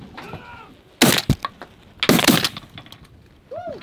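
Two loud shotgun blasts about a second apart, fired at incoming Canada geese. A Canada goose honks once near the end.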